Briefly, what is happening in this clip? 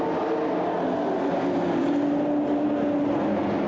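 Several dirt-track race trucks' engines running at racing speed around an oval. Their overlapping pitches drift up and down as they go around.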